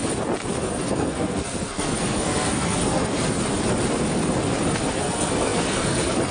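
Hovering search-and-rescue helicopter's rotor and engines running, a loud steady noise with rotor-wash wind.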